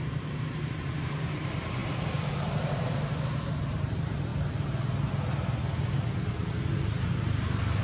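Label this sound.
ambient noise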